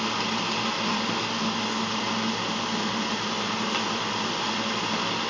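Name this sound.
blender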